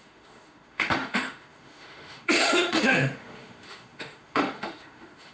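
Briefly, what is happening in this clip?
A partly filled plastic water bottle being flipped and landing on a table, giving a series of about four sharp thuds.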